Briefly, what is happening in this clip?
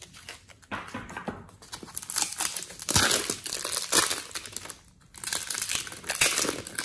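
Thin plastic bags of soft clay crinkling and tearing as the clay is squeezed and peeled out of them.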